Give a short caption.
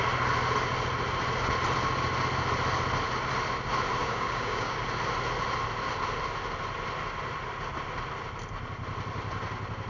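A vehicle's engine running steadily, its low hum shifting slightly in pitch now and then.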